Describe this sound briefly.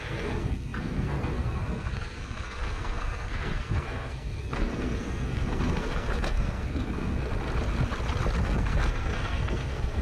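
Steady, loud wind buffeting on a GoPro Hero 5's microphone while riding a mountain bike at speed, mixed with the noise of knobby tyres on a dirt trail.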